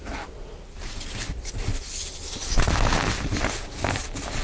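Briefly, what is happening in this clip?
Compressed, soap-bar-shaped baking soda cases being crumbled by hand into loose baking soda powder: irregular soft crunching and crackling with a sifting hiss as powder pours through the fingers, and several louder crunches.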